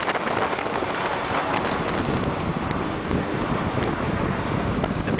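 Rumbling jet roar of a four-engine Boeing 747 passing low overhead on landing approach, mixed with wind buffeting the microphone.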